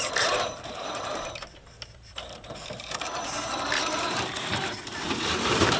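Electric motor and gear drivetrain of an Axial SCX10 III Jeep Gladiator RC rock crawler whirring as it crawls down rocks, with a faint high whine that starts and stops in short spells as the throttle is worked.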